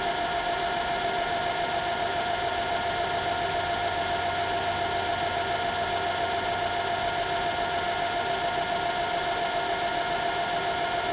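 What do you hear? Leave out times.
Metal lathe running steadily under power with a constant whine, taking a light finishing cut on the piston stock.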